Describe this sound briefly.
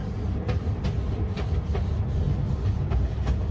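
Low rumble of a 10¼-inch-gauge miniature-railway passenger carriage rolling slowly into a station, with irregular clicks from the wheels and track.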